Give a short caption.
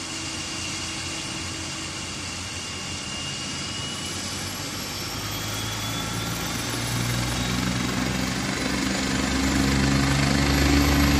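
Agusta A109 Power helicopter's twin turbine engines running on the ground with a steady high whine and rotor beat.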